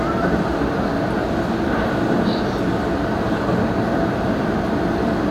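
Keihan 3000 series electric train running along the track, heard from behind the driver's cab: a steady running rumble of wheels on rails.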